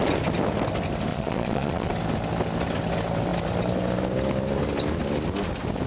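Engine of an open off-road buggy running as it drives over a dirt flat, with wind and tyre noise buffeting the microphone. The engine note fades under the wind noise a little past halfway.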